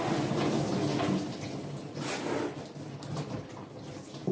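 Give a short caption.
Garden-hose spray nozzle jetting water onto a split air conditioner's indoor coil, the runoff splashing into a plastic bucket.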